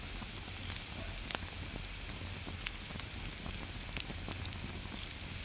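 Wood fire burning in a camping fire pit, giving a few sparse, sharp crackling pops, the loudest about one and a half seconds in, over a faint low steady rumble.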